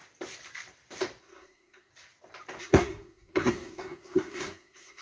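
Kitchen clatter: irregular knocks and clunks of things being handled, with one louder thump about two and a half seconds in and a cluster of clunks around three and a half to four and a half seconds in.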